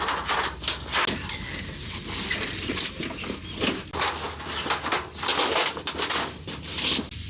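Thin titanium sheet of a roll-up stove chimney being handled and rolled into a tube, crinkling and clattering irregularly.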